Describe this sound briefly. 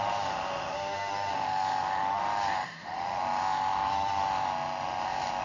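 Backpack brush cutter engine running at high revs as its blade cuts grass.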